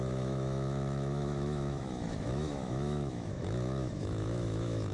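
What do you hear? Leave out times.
A Lifan single-cylinder four-stroke grass-kart engine running hard at racing speed, heard close from the driver's seat.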